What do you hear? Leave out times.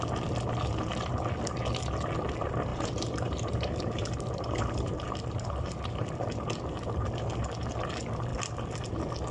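Meat stew simmering and bubbling in a stainless-steel pot: a steady bubbling with many small pops and crackles, over a steady low hum.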